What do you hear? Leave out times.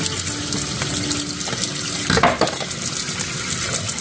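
Kitchen tap running steadily in a thin stream onto the bottom of a sink.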